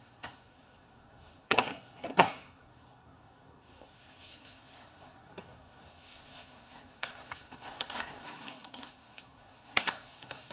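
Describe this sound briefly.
Objects being handled.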